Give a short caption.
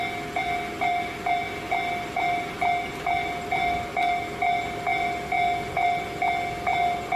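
Japanese railroad crossing warning bell ringing a fast, even run of identical dings, warning of an approaching train.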